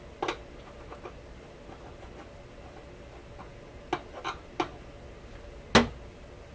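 Sharp clicks and knocks at irregular intervals, the loudest about five and a half seconds in, from hands and a tool working a vintage DuMont 401A oscilloscope at its input and cabinet, over a faint steady hum.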